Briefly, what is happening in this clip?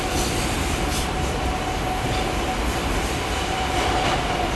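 R160B Siemens subway car running at speed, heard from inside the car: a steady rumble of wheels on the rails with scattered rattles.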